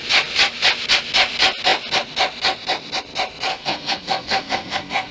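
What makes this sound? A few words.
model locomotive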